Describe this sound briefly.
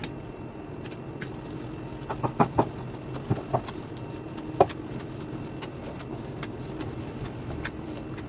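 Kitchen handling noises: scattered light clicks and taps of hands working at a metal mixing bowl and dishes, and latex gloves being pulled on, over a low steady hum.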